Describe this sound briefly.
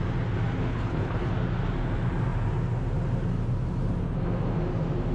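Steady low drone of the car ferry Sunflower's machinery running at the pier before departure, with several steady hum tones and a constant rush over them.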